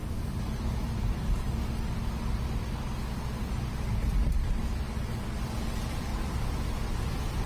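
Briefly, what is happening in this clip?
Road and engine noise of a moving car heard inside the cabin: a steady low rumble.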